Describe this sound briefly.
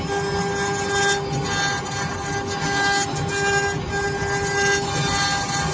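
CNC router spindle carving a wood block with a small bit: a steady high whine from the spindle over a rough, ticking cutting noise from the chips.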